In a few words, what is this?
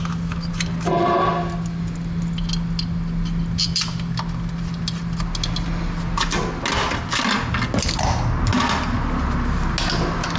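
bolts and tools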